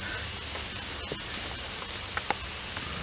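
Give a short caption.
Steady high-pitched chorus of forest insects, with scattered sharp clicks and snaps over it.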